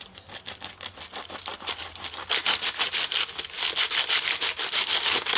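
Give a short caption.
Knife sawing through a crusty bánh mì baguette.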